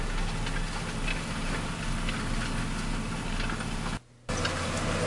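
John Deere 7430 tractor's six-cylinder diesel running steadily under load, heard inside the cab while it pulls a disc harrow, with faint light ticks. The sound drops out briefly about four seconds in, then the engine carries on.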